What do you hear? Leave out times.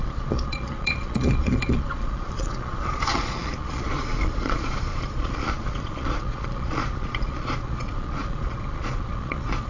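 A person chewing and crunching water-dunked Oreo cookies, in several spells of chewing with quieter pauses between.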